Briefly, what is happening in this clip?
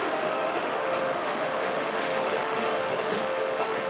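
Freight train of empty coal hopper cars rolling past, with diesel locomotives running with a steady hum over the wheel noise.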